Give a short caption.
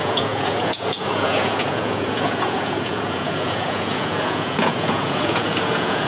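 Busy food-stall kitchen noise: a steady background of voices with a few sharp clinks of metal utensils against bowls and pans.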